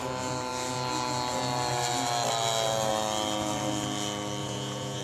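Petrol engine of a large radio-controlled P-51 Mustang model running at speed in a low fly-by. It grows louder and its pitch drops as the plane passes about two to three seconds in, then fades slightly as it climbs away.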